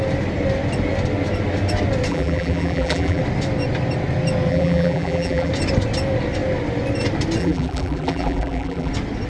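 Case Maxxum 125 tractor running under load, heard inside the cab while it pulls a stubble cultivator: a steady engine rumble with a wavering whine over it and scattered rattles and clicks. The whine drops away and the engine eases off a little near the end.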